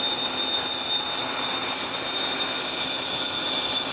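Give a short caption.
Panama Canal lock machinery giving a steady, high-pitched mechanical whine.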